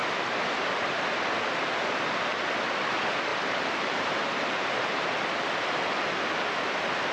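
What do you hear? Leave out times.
Running creek water rushing steadily.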